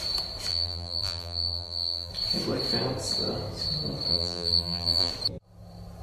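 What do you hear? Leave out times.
A cricket chirping in a fast, even series of high pulses.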